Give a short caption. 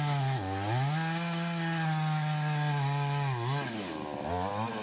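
Ogawa chainsaw with a 22-inch bar cutting through a log, the engine note dipping several times as it labours in the wood.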